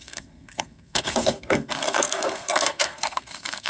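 A marker making faint short strokes as it writes on a plastic zip-top bag, then about a second in, loud crinkling and rustling of plastic bags being handled for about two seconds.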